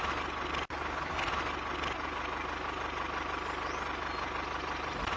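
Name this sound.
tractor engine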